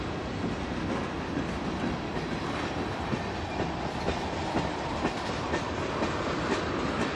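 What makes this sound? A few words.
freight train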